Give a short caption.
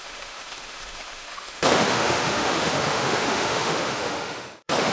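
Water boiling in a stainless-steel pot, a faint bubbling hiss with small crackles.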